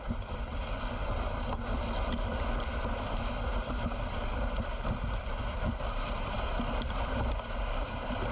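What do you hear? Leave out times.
Dog sled moving along a groomed snow trail: a steady rushing and scraping of the runners over packed snow, mixed with wind on the microphone.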